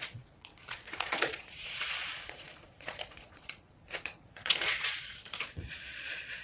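A small plastic bag of resin diamond-painting drills crinkling as it is handled and emptied, with the drills rattling into a plastic drill tray. The sound comes in bursts, then turns into a steadier rattle near the end.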